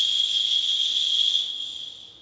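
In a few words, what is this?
hand bell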